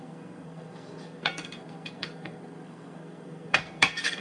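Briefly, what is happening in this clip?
A metal tool clinking and scraping against a cast iron Dutch oven as it prises off the hardened, baked flour-and-water dough seal round the lid.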